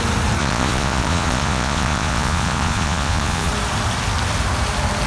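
Steady rushing splash of a floating pond fountain's spray falling back onto the water, with a low rumble underneath.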